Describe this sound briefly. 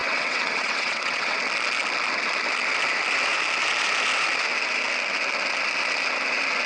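KTM 1050 Adventure's V-twin engine running steadily under way, picked up close to the engine cases and rear wheel, mixed with continuous tyre and road noise. The engine note shifts only slightly.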